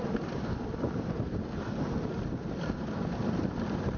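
Steady rushing noise of a dog sled moving over snow, with its runners on the snow and wind buffeting the microphone.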